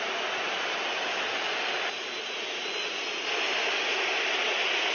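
Large football stadium crowd cheering a scored penalty in a shootout, a dense, steady roar. It drops back about two seconds in and swells up again a moment later.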